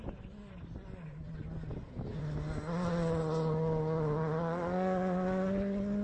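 Rally car engine running hard at high revs as the car comes past on a gravel stage. It grows loud about three seconds in, and its pitch steps up a couple of times.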